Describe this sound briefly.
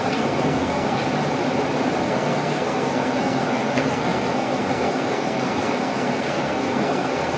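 Steady hum and hiss of a running machine, such as a room fan, at an even level.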